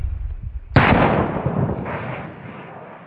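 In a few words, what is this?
gunshot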